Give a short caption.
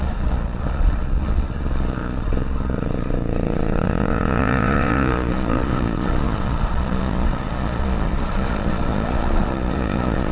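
Motocross bike engine revving up and easing off over and over as it rides the track, its pitch rising sharply several times.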